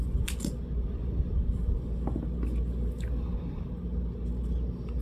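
Steady low hum with a few light clicks and taps from handling makeup, two sharper clicks in the first second and fainter ones later.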